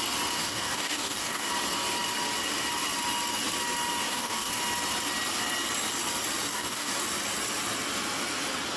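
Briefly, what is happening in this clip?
Band sawmill running and cutting a mahogany log into planks.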